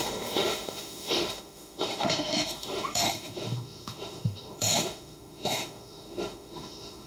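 Spoon and fork clinking and scraping against a plate while eating, with several sharp clinks; the loudest come about three and five seconds in.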